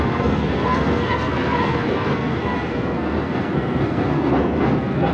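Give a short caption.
Freight cars rolling across a railroad overpass: a steady rumble of steel wheels on rail.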